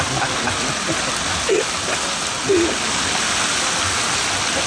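Chicken pieces deep-frying in a large fryer, the hot oil sizzling and bubbling steadily.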